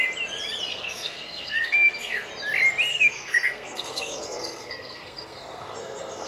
Badegasse, Bad Berka, Deutschland - Beneath the Park Floor
*Stereophony AB (length 365mm)
Varied bird vocalizations, drones of cars and aircraft.
Recording and monitoring gear: Zoom F4 Field Recorder, RODE M5 MP, AKG K 240 MkII / DT 1990 PRO.
Landkreis Weimarer Land, Thüringen, Deutschland, 9 May